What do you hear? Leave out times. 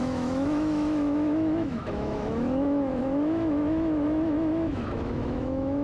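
Honda Ridgeline trophy truck's twin-turbo V6 engine at full throttle, mostly heard from inside the cab.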